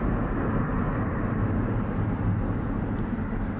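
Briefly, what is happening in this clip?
Jet aircraft engines at takeoff power: a steady rumble with a faint whine.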